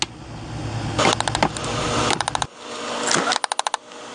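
Light, quick hammer taps on a steel chisel driven under the cut edge of a fiberglass deck's top skin, in three fast runs of four to six strikes each, working the skin loose from the core.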